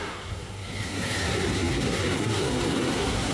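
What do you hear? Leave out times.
Small sea waves breaking and washing up a pebble shore.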